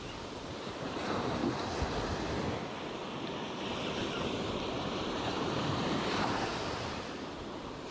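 Small surf breaking and washing up a sand beach, rising and falling in gentle swells, with wind buffeting the microphone.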